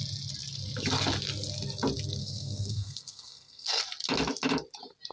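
A spatula scoops thick, wet mashed eggplant bharta out of a kadai into a ceramic bowl, giving soft squishing and short scraping sounds, with a cluster of them near the end. A low steady hum runs under the first three seconds.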